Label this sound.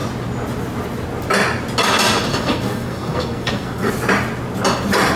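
dishes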